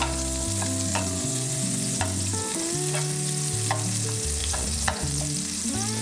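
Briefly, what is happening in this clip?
Sliced shallots sizzling in hot oil in a nonstick wok, with a metal spatula scraping and tapping the pan again and again as they are stirred and fried until fragrant.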